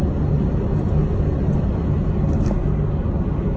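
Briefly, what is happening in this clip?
Road and engine rumble inside a car cabin while driving: a steady, loud, low noise.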